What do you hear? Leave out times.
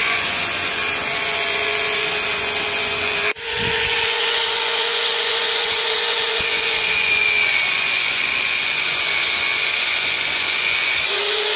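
Angle grinder with a thin cut-off disc cutting into truck leaf-spring steel: dense grinding noise over a steady motor whine that sags in pitch a few times as the disc bites.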